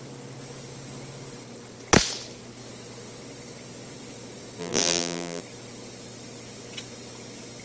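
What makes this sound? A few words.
BB gun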